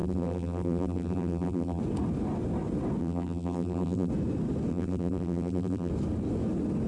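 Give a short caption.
Airbus A320-200's jet engines at takeoff thrust, heard from inside the cabin over the wing.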